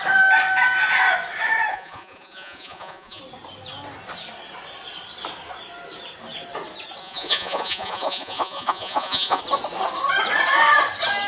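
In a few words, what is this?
chicken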